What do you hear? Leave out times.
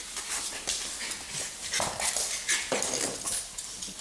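Two puppies, an American Staffordshire Terrier and a Staffordshire Bull Terrier, play-wrestling on a wooden floor: faint scuffling and scattered taps of paws and claws on the boards.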